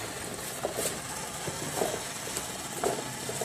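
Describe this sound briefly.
Small electric gear motor of a homemade RC tractor running as it tows a trolley loaded with over 6 kg of bricks, with irregular clicks and knocks from the drive. It pulls the load without strain.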